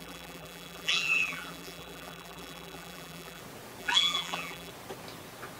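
Kitten meowing twice, about three seconds apart: two short, high calls that each rise and then fall in pitch.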